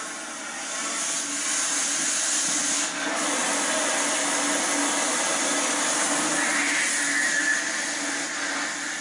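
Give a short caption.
Oxy-fuel cutting torch hissing steadily as it cuts holes through steel tubing.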